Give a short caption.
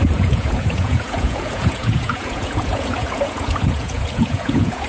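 Shallow river water flowing and rippling steadily, with a gusty low rumble underneath.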